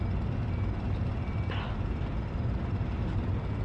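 Steady low rumble of wind buffeting the microphone, with one short higher sound about two seconds in.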